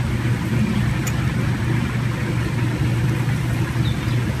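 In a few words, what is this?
bird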